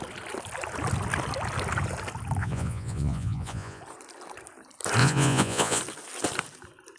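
Water splashing and dripping as a wet monofilament fishing net is pulled by hand out of the water into a small boat. A short grunt-like voice sound comes about four and a half seconds in.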